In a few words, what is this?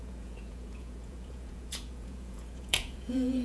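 fork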